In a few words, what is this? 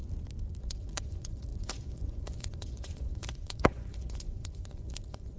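crackling ambience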